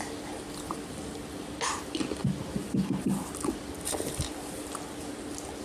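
A toddler eating a bite of food: a cluster of wet mouth clicks and lip smacks with a few short soft sounds, mostly between one and a half and four seconds in.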